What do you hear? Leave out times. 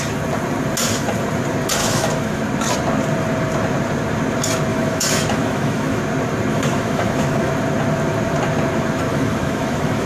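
Metal spatula scraping and clinking against a metal wok while tomato and scrambled egg are stir-fried.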